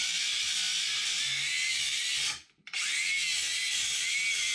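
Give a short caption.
Power tools cutting a rusty steel exhaust pipe in turn. First a Porter Cable 3-inch air cut-off wheel whines with its pitch wandering up and down as it bogs under load.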